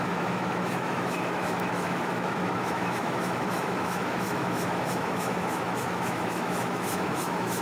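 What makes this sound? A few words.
pencil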